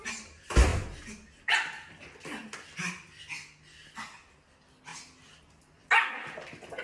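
A small puppy barking in a string of short, sharp barks, about one every half second to a second, the loudest about half a second in and about five and a half seconds in.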